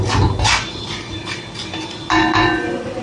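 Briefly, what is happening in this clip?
Wooden spatula scraping and stirring chickpeas through hot salt in a heavy-bottomed kadai.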